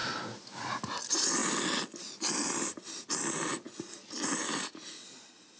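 Instant ramen noodles being slurped in by mouth, a run of long, noisy sucking slurps, about one a second, dying away near the end.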